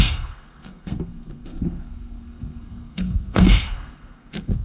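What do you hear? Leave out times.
Pneumatic framing nailer firing nails into 2x4 wall studs.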